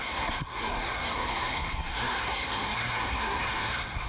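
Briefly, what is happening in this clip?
KTM dirt bike engine under way on a trail, revving up and easing off again and again.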